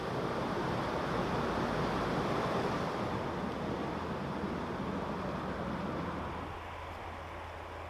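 Water rushing into a canal lock chamber as it fills, a loud steady roar that eases off about six and a half seconds in, leaving a low steady hum.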